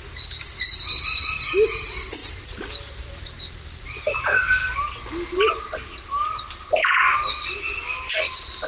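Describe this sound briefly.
Amazon rainforest ambience: a steady high-pitched hum with many short chirps and calls from birds and other animals scattered throughout.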